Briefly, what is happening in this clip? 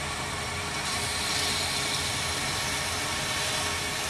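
Belt grinder running while a Timascus (layered titanium) pocket clip is ground on the belt over a small contact wheel. The steady motor hum carries a grinding hiss that drops away briefly a few times.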